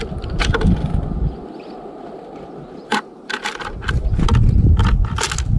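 Eurasian tree sparrow pecking at sunflower seeds on the plywood floor of a feeder close to the microphone: irregular sharp taps and cracks. Wind rumbles on the microphone, dropping away for a couple of seconds in the middle.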